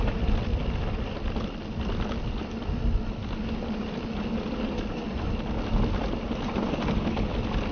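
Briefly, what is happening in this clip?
Wind rushing over the action camera's microphone and mountain e-bike tyres rolling over a dirt trail while riding, a steady rumble with a faint steady hum underneath.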